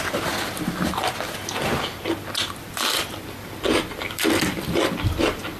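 A person chewing food close to the microphone: a string of short sharp crunches and mouth sounds, the loudest about three seconds in.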